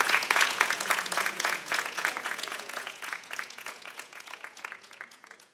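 Audience applauding, a dense patter of claps that fades away over several seconds.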